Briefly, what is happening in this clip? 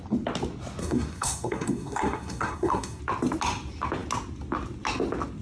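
A horse's hooves clip-clopping at a walk on a concrete floor.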